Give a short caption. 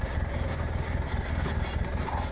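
Side-by-side off-road vehicle's engine running steadily at low speed as it crawls over a rough rocky trail, heard from the seat with a strong low rumble.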